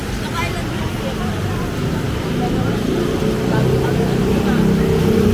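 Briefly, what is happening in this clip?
Night street ambience: motorcycle and car engines running and passing, with people's voices in the background.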